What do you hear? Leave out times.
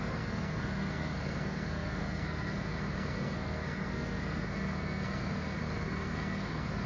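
Kubota straw chopper running off a John Deere 2750 tractor's PTO, chopping bales and blowing the straw out its spout: a loud, steady drone of tractor engine and chopper.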